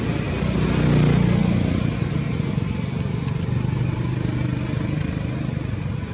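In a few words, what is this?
vehicle engine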